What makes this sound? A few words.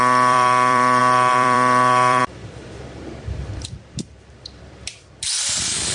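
power tools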